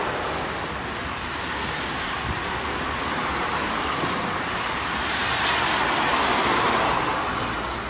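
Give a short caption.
Road traffic passing on a wet road: a steady tyre hiss that swells as vehicles go by.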